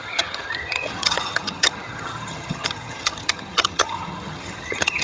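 Sharp, irregular metallic clicks and taps of a hand tool working a clip and hose clamp on a car's plastic air filter housing. A faint low hum runs underneath from about a second in until near the end.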